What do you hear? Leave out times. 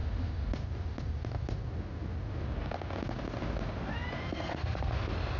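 Aerial fireworks display: an irregular run of sharp bangs and cracks over a steady low rumble.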